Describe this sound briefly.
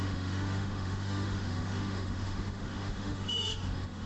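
Engine of the vehicle they are riding on, running at a steady pace with a loud low drone and road and wind noise.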